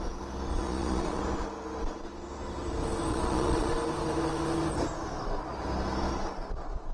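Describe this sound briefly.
Freightliner semi's Detroit Diesel engine pulling through the gears of a 13-speed manual transmission, heard from inside the cab. The engine drone drops out briefly several times at the shifts and picks back up at a new pitch, with a turbocharger whistle rising and falling over it.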